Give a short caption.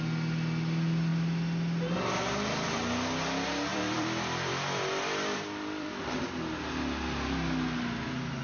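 Dodge V8 muscle cars run on a chassis dynamometer.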